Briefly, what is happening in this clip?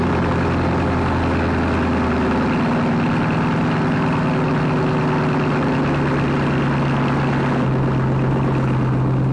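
2019 Chevrolet Camaro ZL1 1LE's supercharged 6.2-litre LT4 V8 cold-starting through a newly fitted AWE Track Edition exhaust.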